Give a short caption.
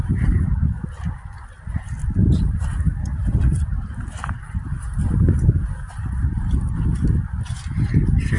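Wind buffeting the microphone in gusts, over light crackling steps on dry grass.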